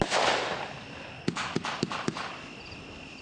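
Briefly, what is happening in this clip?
Consumer aerial fireworks going off.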